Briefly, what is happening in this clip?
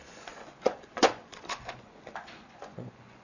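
Irregular clicks, knocks and fabric rustling as hands work the fabric and controls of a Britannia CS4000+ coverstitch machine. The machine is not stitching: its safety catch stops it from sewing while a cover is open.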